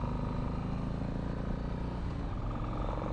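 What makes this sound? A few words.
motorcycle engine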